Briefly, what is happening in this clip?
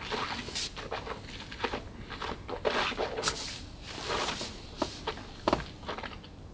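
A sip of bourbon from a tulip-shaped nosing glass, held and worked around the mouth while tasting: a string of soft, irregular wet mouth clicks and lip smacks.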